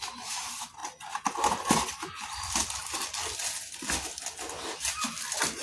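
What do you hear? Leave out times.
Cardboard box being opened and handled, with the plastic wrapping of the tripod parts inside crinkling as they are pulled out: a continuous run of rustles, small crackles and scrapes.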